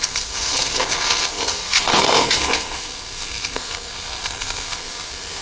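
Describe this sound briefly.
Young puppies giving short squeaks and whimpers while being handled.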